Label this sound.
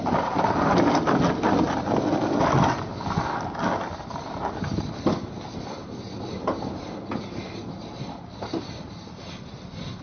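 skateboard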